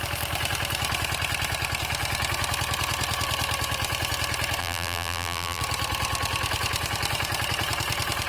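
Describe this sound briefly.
The engine of a rotary tiller running steadily, with an even, rapid firing beat, while it tills plant residues into the soil.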